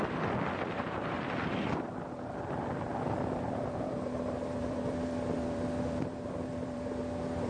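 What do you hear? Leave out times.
Wind buffeting the microphone over a motorboat engine running steadily under way.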